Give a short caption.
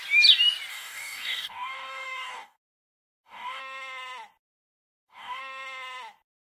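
A run of different animal calls, one after another with short gaps.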